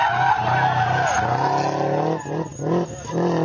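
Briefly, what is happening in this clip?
Blue Subaru Impreza's flat-four engine pulling hard through a bend on a time-attack run, with tyres squealing.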